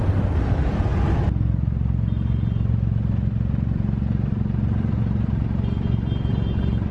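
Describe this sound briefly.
Traffic at a standstill: car and motorcycle engines running close by, with a few faint tones above the noise.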